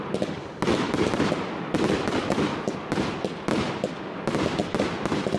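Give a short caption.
Fireworks display.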